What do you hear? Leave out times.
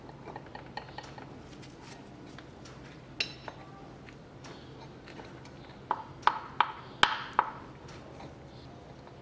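Metal hand tools clinking and tapping against the air-conditioning compressor's clutch plate as a holding tool is set into it. Scattered sharp clinks.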